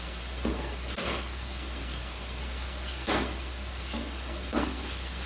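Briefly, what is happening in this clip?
Light metallic clicks and ticks of a single compression ring being worked by hand onto a coated flat-top two-stroke piston, about nine in all at uneven intervals.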